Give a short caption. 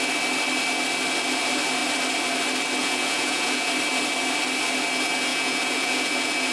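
Electric stand mixer running steadily with a motor whine as it beats cake batter.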